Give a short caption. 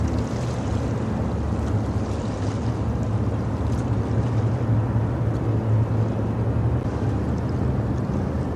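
Steady low engine drone of a large roll-on/roll-off cargo ship under way, an even hum that runs on without change.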